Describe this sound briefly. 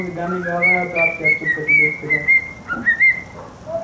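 Cockatiel whistling and warbling: repeated phrases of short high whistled notes, many sliding upward, run together with lower warbling chatter.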